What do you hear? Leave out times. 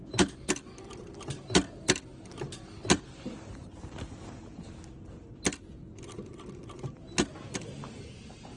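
Sewing machine stitching a metal zipper into denim.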